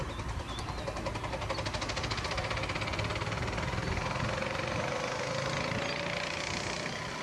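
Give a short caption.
Jet engines of a Boeing 747-400ER taxiing at low power: a steady, distant rumble with a turbine whine that swells and slightly rises.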